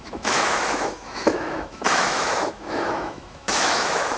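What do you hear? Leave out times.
A man's hard, rhythmic breathing under exertion, loud puffs in and out over and over, from the effort of fast dumbbell bent-over rows.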